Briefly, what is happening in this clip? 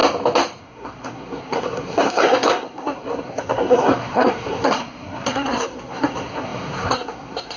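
Metal pots, pans and dishes being handled and moved about, clinking and clattering in a run of irregular knocks.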